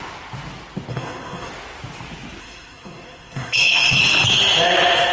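A few faint bounces of a table tennis ball, then, a little past halfway, a sudden loud sound with several steady high tones that fade over about two seconds.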